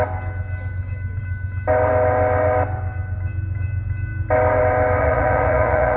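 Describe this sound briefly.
Diesel locomotive's multi-chime air horn blowing a sequence of blasts: long, short, long, long, short.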